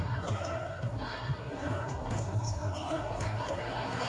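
Live basketball game sound in a gym: a basketball bouncing on the hardwood floor amid the voices of players and spectators.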